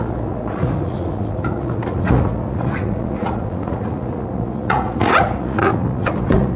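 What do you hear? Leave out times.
Tractor tyre rubber rubbing and creaking as a person treads around on the sidewall of an agricultural tyre on its steel wheel, pressing it down during a tyre change. Irregular scrapes and squeaks.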